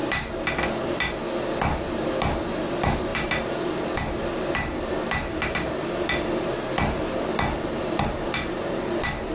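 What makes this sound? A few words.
forging hammer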